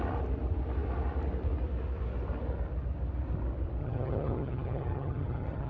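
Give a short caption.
Aircraft flying overhead.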